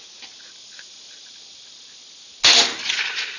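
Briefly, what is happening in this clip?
AR-15 rifle firing single shots through an improvised oil-can suppressor.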